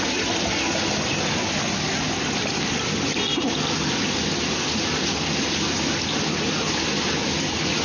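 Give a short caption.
Steady splashing and trickling of shallow water stirred by a dense mass of wriggling stinging catfish (deshi shing) in a tub.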